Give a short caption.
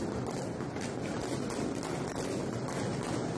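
Fireworks and firecrackers going off in a street: dense, continuous crackling and popping.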